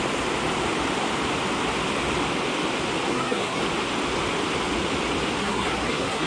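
Steady rush of water pouring over a small low-head dam spillway.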